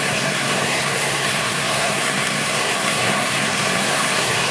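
John Deere 330 combine's diesel engine running at a steady, even note through a straight-through open exhaust pipe.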